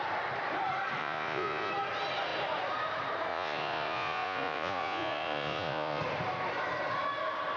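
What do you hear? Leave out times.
A basketball bouncing on a hardwood gym floor as it is dribbled, with steady chatter and calling from many spectators throughout.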